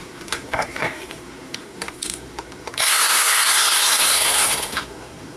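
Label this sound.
electric screwdriver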